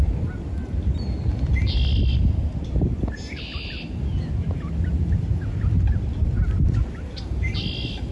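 Waterfowl on the lake calling: three short, harsh calls, about one and a half seconds in, around three and a half seconds in, and near the end, over a steady low rumble.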